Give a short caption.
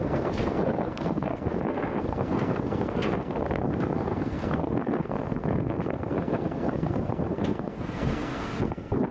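Wind rushing over the microphone on a moving ferry's open deck, with the low rumble of the ship underneath.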